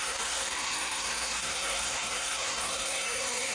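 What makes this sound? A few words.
polisher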